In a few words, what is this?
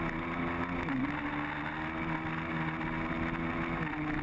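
ATV engine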